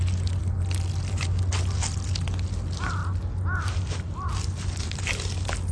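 Thick-soled sneakers stepping and pressing into soft mud, with scattered crunching, squelching steps over a steady low hum. About halfway through, three short faint calls sound one after another.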